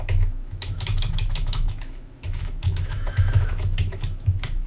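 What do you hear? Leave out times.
Computer keyboard typing in two quick runs of keystrokes.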